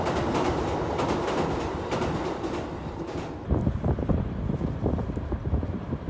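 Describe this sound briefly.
Tokyo Metro Tozai Line electric train crossing a steel truss river bridge.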